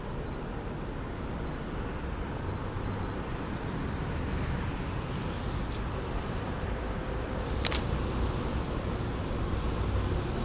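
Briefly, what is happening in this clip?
Steady outdoor traffic noise.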